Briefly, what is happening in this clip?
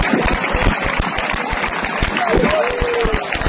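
Players' voices shouting and cheering across an open pitch.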